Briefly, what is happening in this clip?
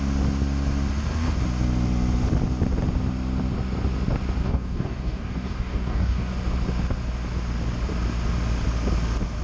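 BMW R 1200 GS boxer-twin engine running under way on the road.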